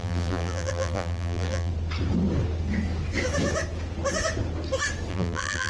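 Newborn Mini Silky Fainting goat kids bleating: a run of short, high-pitched bleats in the second half, the last and loudest right at the end.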